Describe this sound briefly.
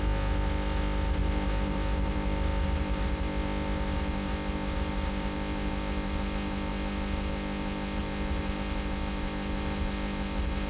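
Steady electrical mains hum, a low buzz that holds unchanged throughout and covers any sound of the bout.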